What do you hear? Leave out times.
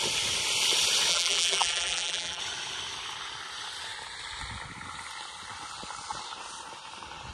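Food sizzling as it fries in hot oil.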